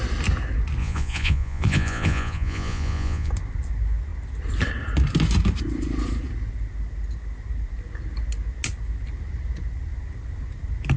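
Small scattered clicks and taps of pliers and a plastic model-train motor bogie being handled while circlips are fitted onto its shafts, with one sharp click about nine seconds in.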